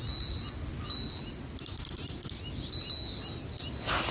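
Spinning fishing reel clicking in quick runs of small ticks as it is set by hand, the busiest run about two seconds in, with a few single clicks around it.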